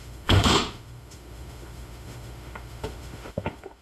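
A traditional bow shot with a Dacron B55 string: the string's release and the arrow's hit on the close target come a split second apart, about half a second in. A few faint clicks follow near the end.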